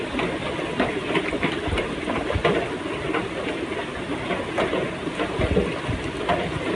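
Steady rain falling, with many irregular close drips and taps of drops landing nearby and a few soft low thumps.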